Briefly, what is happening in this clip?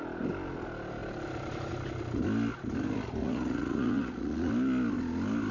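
Yamaha YZ250 single-cylinder two-stroke dirt bike engine running under the rider's throttle.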